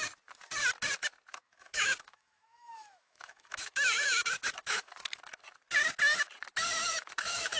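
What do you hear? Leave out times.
Jigsaw cutting the sink opening in a kitchen worktop, running in short choppy stretches with brief gaps and a wavering motor whine.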